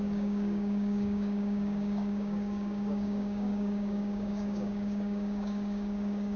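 Steady electrical hum of a trolleybus standing still: one low, even tone with fainter higher overtones.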